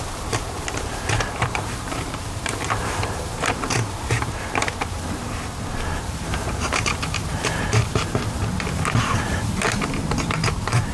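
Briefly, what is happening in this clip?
Paper-wrapped brisket being pressed and handled, with scattered crinkles and crackles of the paper, over a steady low buzz.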